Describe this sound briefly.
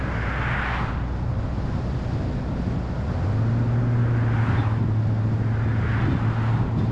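Steady road and tyre rumble with wind noise from a car driving along a two-lane highway. Several brief whooshes come from oncoming vehicles passing.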